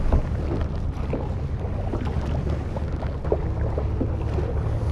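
Kayak paddle strokes: the double-bladed paddle dipping and pulling through calm water, with splashes and drips about every second. Underneath is a steady low rumble of wind on the microphone.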